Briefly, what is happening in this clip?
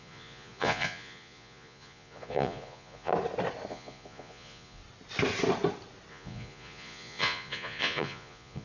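Kitchen handling sounds while making a milkshake.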